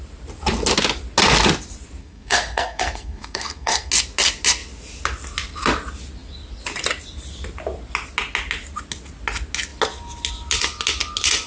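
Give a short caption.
Small plastic toy kitchen pieces being handled: pots, lids and a cutting board picked up and set down, giving scattered clicks and taps.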